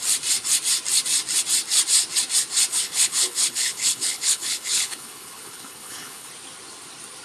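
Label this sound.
sandpaper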